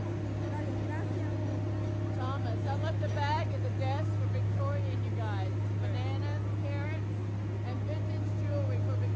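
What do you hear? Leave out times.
Several people chatting close by over a loud, steady low hum.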